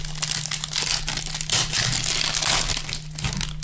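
Clear plastic wrapper of a hockey card pack crinkling and tearing as it is pulled open by hand, in a run of quick crackles, loudest about two seconds in.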